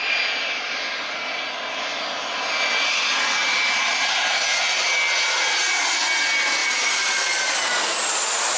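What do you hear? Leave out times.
Boeing 737 jet airliner on final approach passing low overhead.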